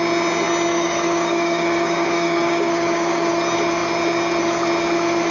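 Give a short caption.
Small reverse-osmosis machine processing maple sap: its electric pump hums steadily at one pitch over an even hiss, running under pressure as concentrate flows.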